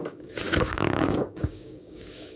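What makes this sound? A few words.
book pages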